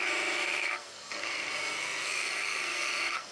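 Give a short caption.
Wood being cut on a running lathe: a turning tool held against the spinning workpiece gives a steady hissing scrape, rounding the piece off.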